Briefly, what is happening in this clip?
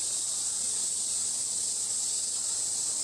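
Chorus of cicadas buzzing in summer heat, a steady high hiss-like drone that never breaks.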